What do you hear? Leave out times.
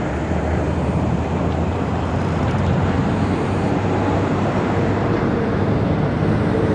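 A steady low hum under an even haze of outdoor noise, slowly getting a little louder.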